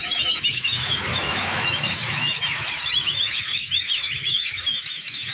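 Small caged songbird twittering softly in a rapid run of short, quick chirps: the quiet 'ngeririk' warble of a bird starting to sing. A steady high-pitched drone runs beneath it.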